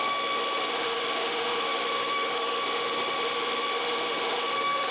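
KitchenAid 6-quart bowl-lift stand mixer running steadily at speed, whipping egg whites, its motor giving a constant whine over an even hum.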